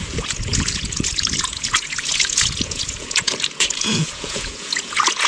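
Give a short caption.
Hot spring water trickling and splashing in irregular small splashes, as it is scooped and splashed by hand.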